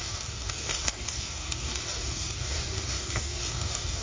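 Snails in their shells cooking in a stainless steel pot, the liquid bubbling and sizzling steadily. A couple of light clicks come about a second in and again after three seconds.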